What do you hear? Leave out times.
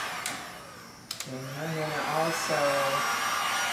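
Heat gun blowing hot air over wet epoxy paint.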